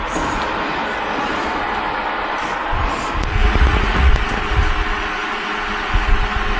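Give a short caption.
Handling clatter and a few sharp knocks as a PVC male adapter on an air handler's condensate drain is worked with tongue-and-groove pliers.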